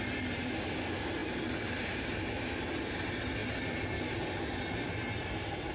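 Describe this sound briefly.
Passenger train hauled by a PKP EP09 electric locomotive running past.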